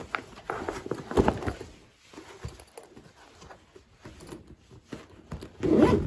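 Zipper of a black fabric backpack being pulled, with the rustle and clicks of the bag being handled; the loudest zip burst comes near the end.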